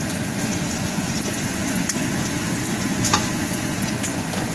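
Pork chops sizzling steadily in hot oil in a cast-iron skillet, with a couple of faint clicks.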